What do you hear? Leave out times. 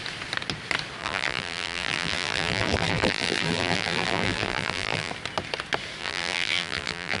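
Small teepee campfire of split wood crackling, with irregular sharp snaps and pops.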